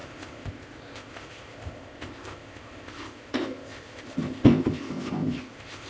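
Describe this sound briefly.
Handling noise from work on a coffee grinder's parts.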